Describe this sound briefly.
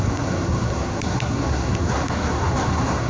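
Typing on a smartphone touchscreen: irregular sharp clicks, a few at a time with short gaps, over a low steady hum.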